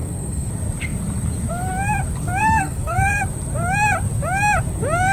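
Baby macaque crying out: a run of six short calls, each rising then falling in pitch, about one every two-thirds of a second, starting about one and a half seconds in.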